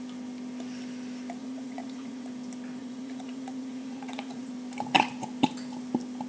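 Coconut milk poured softly into a glass cocktail shaker over ice cubes and cocoa powder, with a few small clicks and ticks about five seconds in. A steady low hum sits underneath.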